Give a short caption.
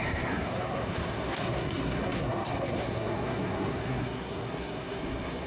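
Interior ambience of a Hankyu 8000-series commuter train car standing at a station platform: a steady hum.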